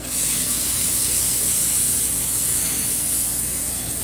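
A long, slow breath hissing close to the microphone, lasting about four seconds and fading gradually toward the end.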